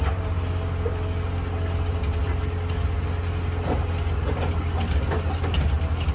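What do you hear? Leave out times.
JCB 3DX backhoe loader's diesel engine running steadily as the machine drives.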